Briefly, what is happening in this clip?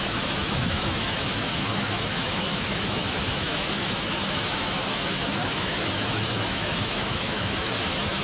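Steady, even rushing hiss with no distinct events, like rain or strong noise on the microphone.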